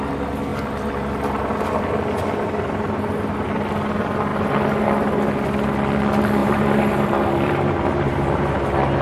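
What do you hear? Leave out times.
Military helicopter flying overhead.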